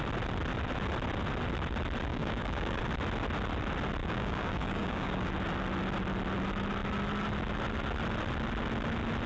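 Loud, constant wind rush buffeting the microphone of a keychain camera mounted on a 2008 Honda CBR1000RR riding at speed, with the bike's inline-four engine faintly audible beneath it, its note rising slowly in the second half.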